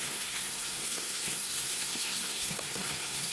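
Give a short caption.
Kitchen tap running a stream of hot water onto a sponge's plastic handle shaft and splashing into the sink, warming the shaft so it can be bent.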